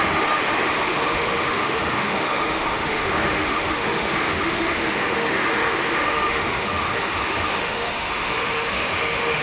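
Vorwerk Kobold cordless stick vacuum running steadily, its carpet attachment being pushed back and forth over a hallway rug. On the rug the vacuum senses the carpet and runs at its louder carpet setting.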